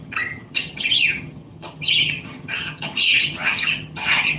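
Budgerigar chattering: a quick, irregular run of warbles, chirps and squawks with no break.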